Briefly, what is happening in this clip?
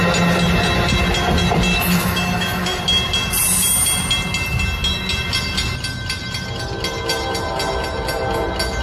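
An Amtrak train of Amfleet passenger coaches passes close by.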